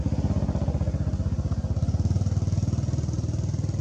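A small engine running close by with a fast, even putter, low in pitch.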